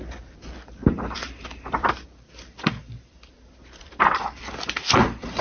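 Pages of a thick hardback encyclopedia being turned by hand: a series of short paper rustles and flaps, the sharpest about a second in and again near the end.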